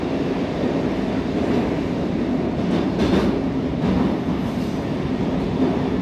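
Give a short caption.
A moving Oka 81-760/761 Moscow metro train heard from inside the passenger car: a loud, steady running rumble of wheels on rail and traction gear.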